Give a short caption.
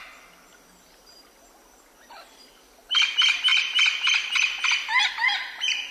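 Birdsong.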